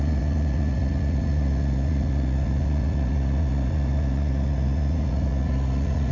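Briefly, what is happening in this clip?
Kubota BX23S tractor's three-cylinder diesel engine running steadily.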